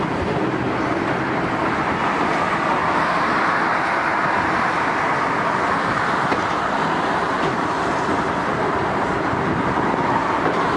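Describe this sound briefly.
Train running along the track, its wheels clicking sharply over rail joints now and then.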